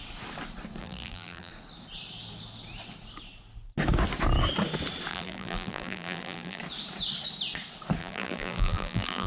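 Footsteps on a dirt woodland trail, with faint bird calls above them. The sound drops out almost completely about three and a half seconds in, then comes back suddenly.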